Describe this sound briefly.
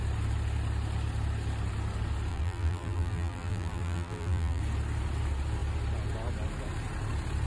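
Small tractor's diesel engine running steadily under load as it tows a trailer through deep floodwater, a continuous low rumble.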